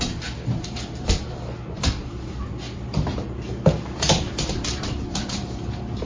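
Irregular light clicks and taps from puppies moving about their pen, with a few louder knocks.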